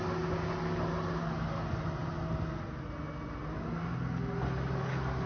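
Vögele Super 1800-3i tracked asphalt paver running as it turns on its crawler tracks: a steady diesel engine drone whose pitch drops about halfway through.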